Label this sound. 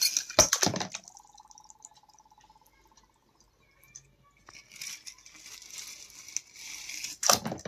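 water splash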